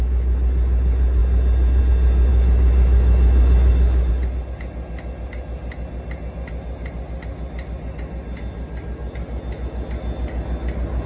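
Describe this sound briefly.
Class 57/3 diesel-electric locomotive's EMD 645 V12 two-stroke engine idling while the locomotive stands at the platform, a steady deep rumble heard close up beside the bodyside.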